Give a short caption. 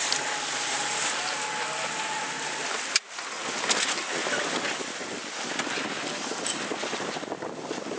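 Wind buffeting the microphone over the rush and splash of water past a moving boat at sea.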